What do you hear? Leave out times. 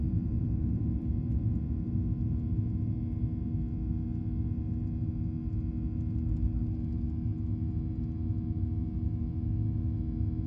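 Cabin noise of a Ryanair Boeing 737 on its takeoff roll and climb-out: the jet engines at takeoff thrust with a loud, steady rumble.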